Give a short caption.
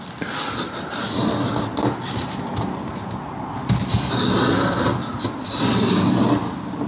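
A sheet of origami paper handled and folded by hand: intermittent rustling and scraping as fingers slide along and press the folds, with a few sharp crisp clicks scattered through.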